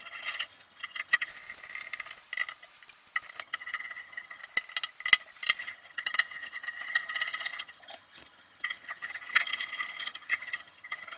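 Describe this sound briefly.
Sheet-metal cover of a YiHua 853D hot air rework station being slid back on and screwed down: scraping, rattling and small metallic clinks of the cover, screws and screwdriver.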